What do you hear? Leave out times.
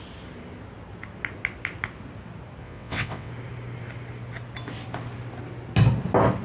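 Handling clicks and knocks from a drill bit in a hand-held drill chuck being worked through a small plastic cap.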